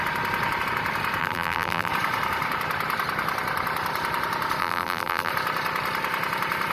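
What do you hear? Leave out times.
Simar two-wheeled garden tractor's engine running steadily under load as it pulls a plough through the soil.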